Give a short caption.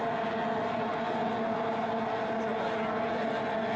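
A pack of J-class racing hydroplanes' outboard engines running together at racing speed: a steady, even drone with several held tones.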